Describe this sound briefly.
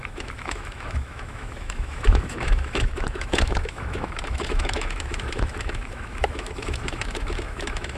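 Mountain bike descending a dirt forest trail: tyres crackling over dirt, roots and leaf litter, with a steady low rumble and the bike rattling and knocking over bumps.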